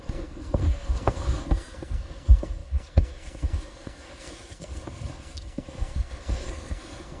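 A person and a dog shifting about on bedding on a car's sleeping platform: sleeping-bag and clothing rustle with irregular dull thumps and bumps.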